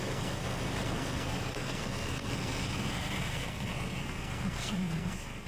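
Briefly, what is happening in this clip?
Hail and rain pelting a car, heard from inside as a dense, steady rush with a few sharper ticks of hailstones, over a low steady hum.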